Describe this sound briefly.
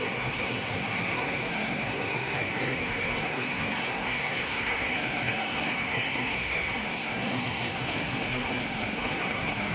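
Woodworking production-line machinery running steadily: motors, cutters and dust extraction making an even din.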